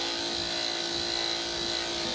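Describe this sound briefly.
Electric dog grooming clippers with a #7 blade switching on and running with a steady buzzing hum.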